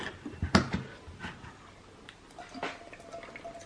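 Pull-tab lid of a small metal can of sausages being popped and peeled open: a sharp click at the start, another just under a second in, then a few faint ticks.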